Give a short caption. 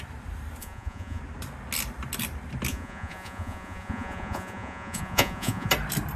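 Scattered light metallic clicks and clinks of tools and loose 12 mm nuts as the brake master cylinder's mounting nuts are undone and taken off, over a low steady hum.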